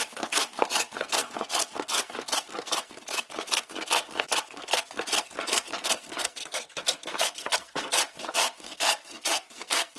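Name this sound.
hand plane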